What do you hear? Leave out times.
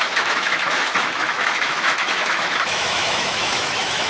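Heavy hail falling: a dense, crackling patter of hailstones striking the ground.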